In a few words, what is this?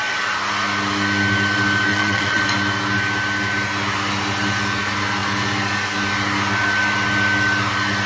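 hair dryer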